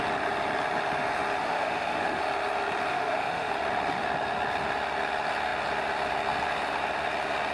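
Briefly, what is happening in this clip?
Deutz-Fahr 86 tractor's diesel engine running steadily under load while pulling a 28-disc offset disc harrow through the soil, a continuous mechanical drone.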